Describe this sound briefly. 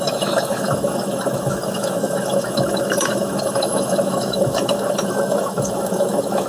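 Water bubbling and gurgling through a small glass dab rig as smoke is drawn through it, with a few sharp clicks along the way.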